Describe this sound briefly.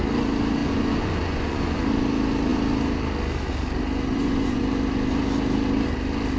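Yamaha Ténéré 700's parallel-twin engine running as the motorcycle rides on a gravel road. It holds a steady note that dips and rises a little with the throttle, over a constant low road and wind rumble.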